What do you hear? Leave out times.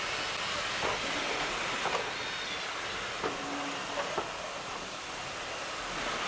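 Steam-hauled passenger train pulling away: a steady hiss of steam under scattered clicks and knocks from the coaches' wheels as they roll past.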